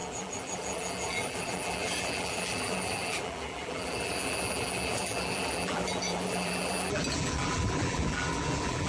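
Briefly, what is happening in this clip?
Metalworking on steel truck-rim plate: a few sharp hammer strikes on metal.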